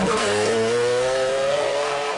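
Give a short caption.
The 1995 McLaren F1 GTR's naturally aspirated 6.1-litre BMW S70/2 V12 at full throttle, its pitch climbing through each gear and dropping at the shifts and lifts, with several loud swells as the car goes by and a sharp drop in pitch as it passes.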